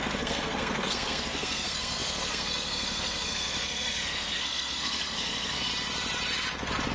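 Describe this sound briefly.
A hand-cranked single-cylinder stationary diesel engine starts.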